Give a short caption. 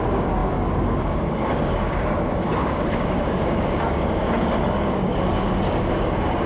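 Engine of a multi-wheeled hydraulic heavy-haul trailer running steadily.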